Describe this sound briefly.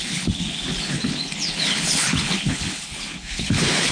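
Birds chirping with short falling calls and a brief trill, over rustling and soft thumps of bedding as someone moves under a blanket.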